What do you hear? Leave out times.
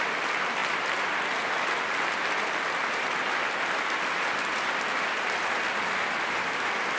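A large concert-hall audience applauding steadily after an orchestral performance.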